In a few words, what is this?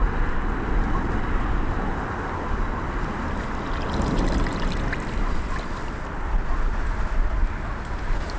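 wind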